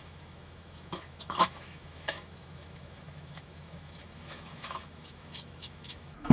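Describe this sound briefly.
Small mosaic floor tiles clicking and scraping as they are nudged into line by hand and with a small pointed tool, in irregular light taps.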